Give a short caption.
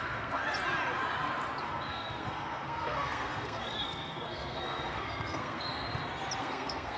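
Busy volleyball tournament hall during a rally: many overlapping, indistinct voices of players and spectators, with ball contacts and short sneaker squeaks on the court floor.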